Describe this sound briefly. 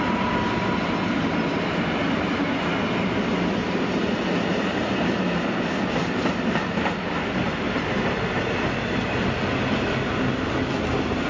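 Class 66 diesel-electric locomotive's two-stroke V12 diesel engine running as it hauls a freight train through the station.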